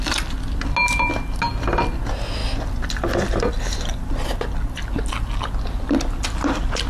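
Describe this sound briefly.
Close eating sounds of two people: chewing and biting into rice and vegetables, with scattered small crunches and clicks.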